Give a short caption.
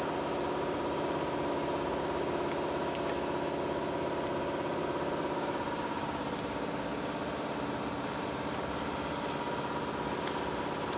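Steady hum of running packaging machinery, with several steady tones and no change in level.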